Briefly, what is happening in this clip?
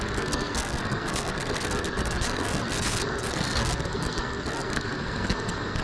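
Capsicum and onion pieces sizzling in oil in a nonstick kadai, a steady frying hiss, while a spatula stirs and scrapes them around the pan.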